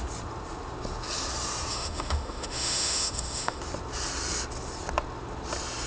Sound effects > Objects / House appliances
OBJWrite-Blue Snowball Microphone, MCU Highlighter, Cap Off, Highlight, Cap On Nicholas Judy TDC
A highlighter cap off, highlighting and cap on.
off, Blue-Snowball, cap, Blue-brand, foley, highlight, highlighter